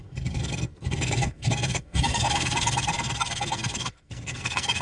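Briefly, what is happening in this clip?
A hand hacksaw cuts through a steel shaft held in a bench vise, in steady back-and-forth strokes, removing a section from a model engine's built-up crankshaft.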